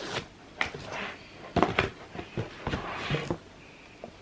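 A stiff cardboard box being folded together by hand: rustling of the cardboard and the backing of its self-adhesive strip being peeled off, with several sharp knocks and taps of the panels. The sound gets quieter in the last second or so.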